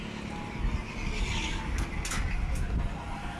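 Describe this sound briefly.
Several go-kart engines running laps, their pitch rising and falling as the karts pass.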